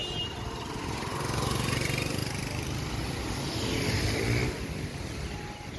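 City street traffic: cars and motorbikes running and passing, their engine pitch rising and falling as they go by. A short high-pitched tone sounds right at the start.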